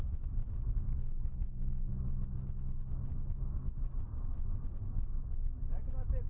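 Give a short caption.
Cabin sound of a 2008 Volkswagen Polo sedan being driven: a steady low engine hum and road noise. The engine note changes pitch a few times as the car changes speed.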